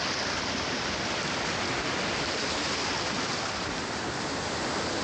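Small waves breaking and washing up a sandy beach, a steady rush of churning, foaming water in the shallows.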